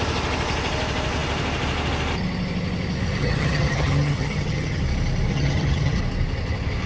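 A heavy truck's diesel engine running on the move, with road noise. About two seconds in, the higher hiss drops away and the low engine drone grows a little louder.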